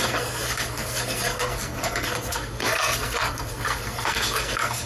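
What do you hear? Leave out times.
Plastic and foil food packets crinkling and rustling as they are handled and sorted, with a few light taps as items are set down.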